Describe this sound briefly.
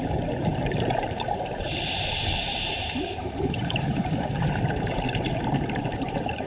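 A scuba diver breathing through a regulator underwater.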